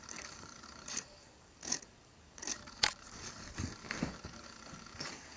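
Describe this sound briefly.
A cat pouncing and scrabbling on a quilted bedspread and blanket: irregular soft thumps, rustles and scratchy clicks, some sharp, coming in uneven clusters.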